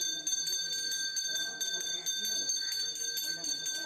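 A temple bell rung rapidly and continuously during worship, its clear ringing tones renewed by several strikes a second, with voices underneath.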